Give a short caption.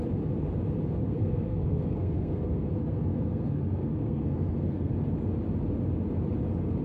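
Airbus A320 cabin noise heard from a window seat over the wing while descending on approach: a steady low rumble of the engines and rushing airflow.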